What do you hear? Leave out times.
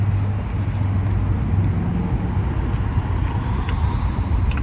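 Steady low hum of a running car heard inside the cabin, with scattered soft clicks of someone chewing food.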